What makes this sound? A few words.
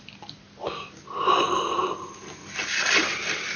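breathing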